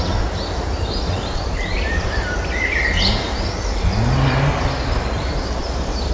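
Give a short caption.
Forest birds calling and singing in short, scattered chirps and phrases over a steady low rumble.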